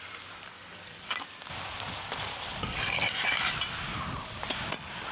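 Metal spatula scraping and tapping on an iron tawa as a lachha paratha frying in oil is lifted and turned over, over a light sizzle. There are a few sharp clinks, the sharpest near the end.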